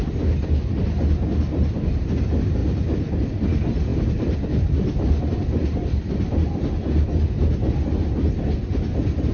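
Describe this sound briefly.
A long freight train of ore gondola wagons rolling past at steady speed, its steel wheels rumbling on the rails without a break.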